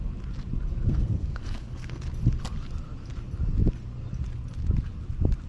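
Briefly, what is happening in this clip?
Footsteps on pavement and handling knocks from a walking camera: irregular low thumps, a few louder ones, over a steady low rumble.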